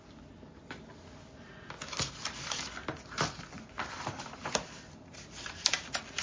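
Paper rustling with light knocks and taps as an old book is set down and its pages are handled and leafed through, starting about two seconds in.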